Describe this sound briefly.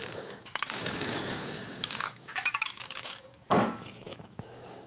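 Aerosol can of Blaster dry lube with Teflon being shaken hard.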